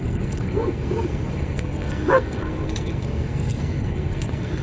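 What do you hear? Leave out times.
Fishing pliers and a crankbait's hooks clicking and rattling in the mouth of a caught bass as the lure is worked free: scattered light metallic clicks over steady background.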